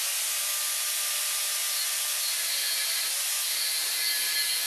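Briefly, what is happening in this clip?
A few sharp taps on steel.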